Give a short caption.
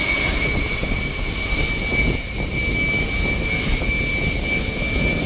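Miss Geico racing catamaran's turbine engines whining at a steady high pitch just after spool-up, over a constant low rumble of exhaust, as the boat moves off.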